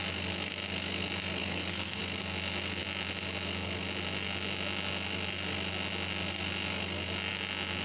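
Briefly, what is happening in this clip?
Hobart Beta-Wave BW 320 AC/DC TIG welder humming at rest.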